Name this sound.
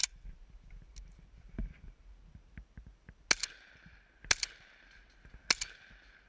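shotgun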